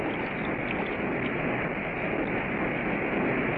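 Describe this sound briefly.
Steady rushing of river rapids, an even wash of white water with no breaks.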